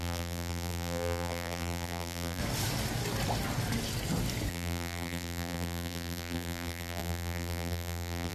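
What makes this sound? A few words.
fish scaler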